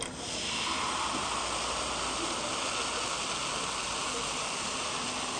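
Vinegar poured into a sodium bicarbonate solution, a few light clicks as the pour starts, then a steady fizzing hiss of carbon dioxide bubbles as the acid reacts with the base and neutralises it.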